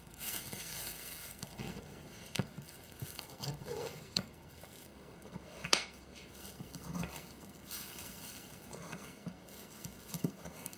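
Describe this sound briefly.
A thick cocoa drink poured from a glass bowl into a glass tumbler.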